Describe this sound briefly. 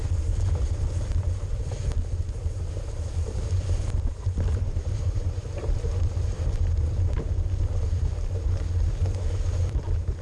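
Mountain bike riding a snow-covered dirt trail: a loud, steady low rumble of wind buffeting the microphone and trail vibration, with faint scattered clicks and knocks.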